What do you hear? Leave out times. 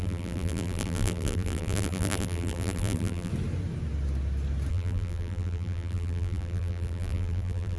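Scania Irizar Intercentury coach driving, heard from the passenger cabin: a steady low engine drone with road and tyre noise.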